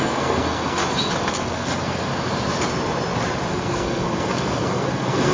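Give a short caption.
Loud, steady rumble of passing urban traffic or rail.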